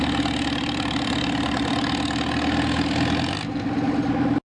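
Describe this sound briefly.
Farmall tractor engine running steadily while it pulls a weight-transfer sled, its low drone holding an even pitch throughout.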